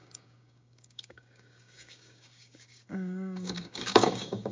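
Light clicks of fingers working a lump of polymer clay, then a loud rattling clatter near the end as a plastic ruler and crochet hooks are moved across a table.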